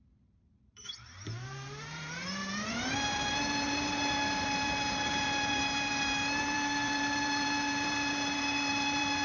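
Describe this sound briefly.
Brushless motor driving a Dalprop 5045 three-blade propeller on a thrust stand, on a 4S battery.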